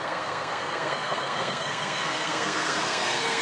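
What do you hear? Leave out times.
FMS 1400mm P-40B electric RC warbird flying past overhead: the whir of its motor and propeller mixed with the simulated piston-engine drone from its onboard sound system.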